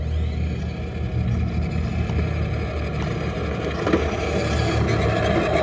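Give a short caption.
Remote-control toy garbage truck's electric drive motor whining as the truck rolls along a concrete sidewalk toward the microphone, growing steadily louder as it comes close.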